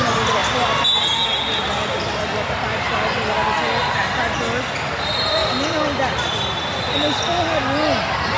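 Basketball bouncing on a hardwood court in a large hall, over a steady chatter of voices. A few short high-pitched squeaks come and go, the loudest about a second in.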